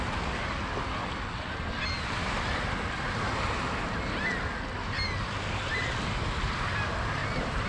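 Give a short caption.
Lake Michigan waves washing on the beach, a steady surf noise, with wind buffeting the microphone.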